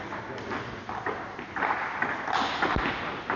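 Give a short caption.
Table tennis balls clicking off bats and tables in irregular rallies, several tables in play at once.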